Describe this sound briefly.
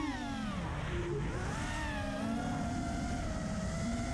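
FPV racing quadcopter's motors and propellers whining.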